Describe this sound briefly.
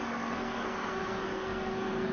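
Skis sliding over snow with wind rushing past the microphone, a steady hum running underneath.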